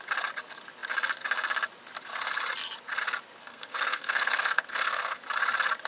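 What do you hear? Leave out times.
Table saw blade teeth rubbed back and forth on oiled 500-grit sandpaper over a wooden block: a run of short, even rasping strokes with brief gaps between them, as the teeth are hand-sharpened in a final fine-grit pass.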